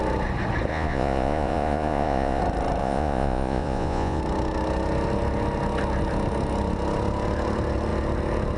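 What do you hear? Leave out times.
Go-kart engine heard onboard while lapping.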